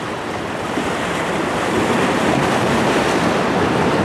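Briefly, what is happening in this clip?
Ocean surf washing and breaking against the jetty's rocks.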